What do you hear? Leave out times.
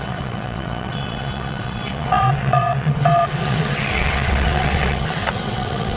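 Diesel locomotive engines running with a steady low rumble and a faint whine.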